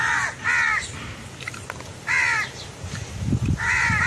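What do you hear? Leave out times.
Crows cawing, about seven short harsh caws, some in quick pairs.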